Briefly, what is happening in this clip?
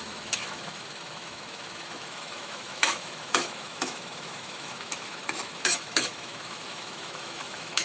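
Metal ladle scraping and clinking against a metal pan as it stirs banana blossom simmering in coconut milk, with several sharp clinks over a steady simmering hiss.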